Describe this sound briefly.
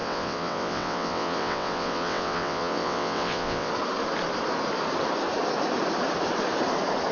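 River water rushing steadily, growing slightly louder.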